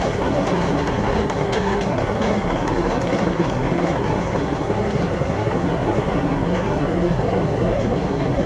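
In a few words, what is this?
tractor engine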